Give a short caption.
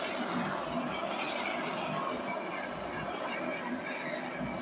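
Handheld gas-cartridge blowtorch burning with a steady hiss.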